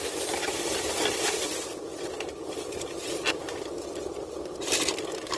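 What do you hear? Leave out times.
Thin plastic bag crinkling and rustling as used takeout food containers are handled and bagged up.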